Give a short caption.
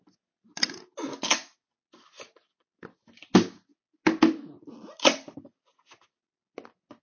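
Cardboard trading-card boxes being lifted, shifted and set down on a table: about a dozen separate knocks and thuds spread unevenly through the stretch, with brief sliding and rustling between them.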